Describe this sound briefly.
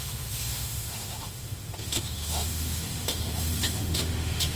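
Metal spatula scraping and clacking against a wok in quick, irregular strokes as minced pork with holy basil sizzles, stir-fried over high heat.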